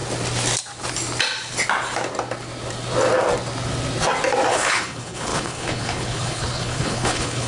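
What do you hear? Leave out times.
Irregular clicks, knocks and clatter of hard plastic and metal parts being handled and fitted on a DIY direct-to-garment printer, over a steady low hum.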